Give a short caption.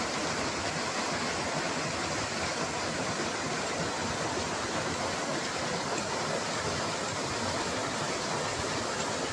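Waterfall plunging into a rock pool.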